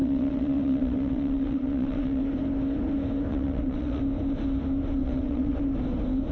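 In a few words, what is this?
jet ski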